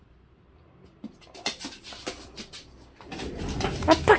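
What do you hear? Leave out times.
Dogs playing tug with a plush toy on a hard floor: scattered sharp clicks and scuffles.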